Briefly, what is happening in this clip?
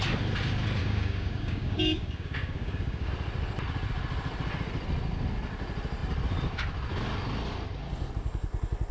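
Yezdi Scrambler's single-cylinder engine running steadily on the move, with wind rushing over the microphone.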